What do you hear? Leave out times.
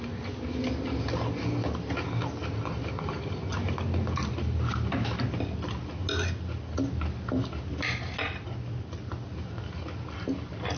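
Metal fork and knife clinking and scraping on a plate as food is cut, with a few sharp clinks scattered through, along with chewing.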